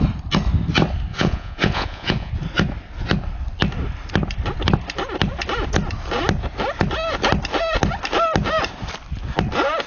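Rock hammer striking a steel chisel wedged into a saw cut in a tree trunk, steady sharp blows about two a second, each with a short metallic ring. The chisel is being driven in as a wedge to open the cut and free a chainsaw bar pinched in the tree.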